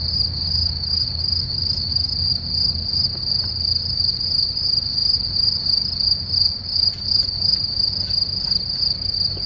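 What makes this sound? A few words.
cricket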